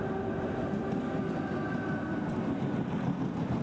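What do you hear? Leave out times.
Passenger train passing through a station at speed.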